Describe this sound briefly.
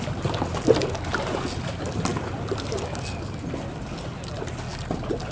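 Small waves of lake water lapping and splashing in irregular little slaps.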